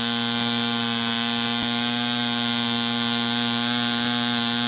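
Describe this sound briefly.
PAW 80 BR C 0.8cc ball-raced, Schnuerle-ported model diesel engine running steadily and driving a propeller, with a buzzing, even note.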